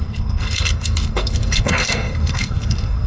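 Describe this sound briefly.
Light metallic clinks and clicks at irregular intervals as a metal sway-bar bushing clamp is handled and worked into place against the car's rear beam, over a low steady background hum.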